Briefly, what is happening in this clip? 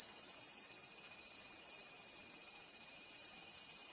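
Cicada singing.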